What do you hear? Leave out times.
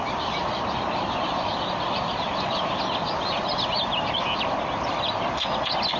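Small birds chirping and twittering in scattered bursts over a steady background hum.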